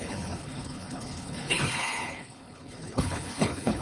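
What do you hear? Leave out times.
Automatic skin-packaging machine for carton-board trays running with a steady mechanical hum.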